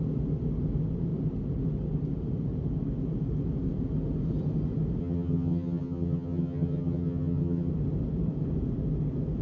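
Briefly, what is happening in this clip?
Steady in-flight cabin noise of an Airbus A321neo with CFM LEAP-1A turbofans: a constant low rumble of engine and airflow noise with a steady hum, unchanging throughout.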